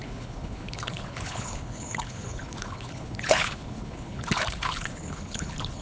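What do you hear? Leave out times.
Lake water lapping gently at the shore.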